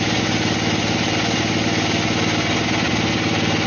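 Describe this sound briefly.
Band sawmill running with a steady, unchanging drone as its blade cuts lengthwise through a large log.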